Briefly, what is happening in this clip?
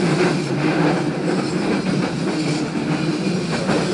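Train running along the track, heard from the rear of the last carriage: a steady noise of wheels on rail with occasional clacks over rail joints.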